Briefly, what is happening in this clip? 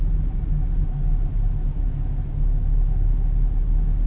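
Peugeot 206 on the move: a steady low engine and road rumble.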